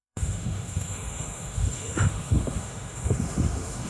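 Diesel engine of a loaded six-wheel Isuzu dump truck running as it drives on a dirt track: a low rumble with a few thumps.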